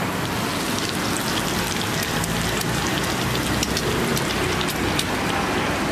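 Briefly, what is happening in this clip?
Chopped onions, tomatoes and coriander frying in oil on a large flat griddle.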